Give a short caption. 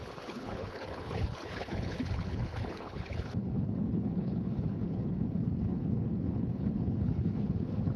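Wind over a choppy lake: a steady hiss of wind and waves.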